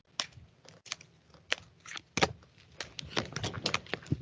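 Tarot cards being shuffled and handled: an irregular run of light clicks, busier in the second half.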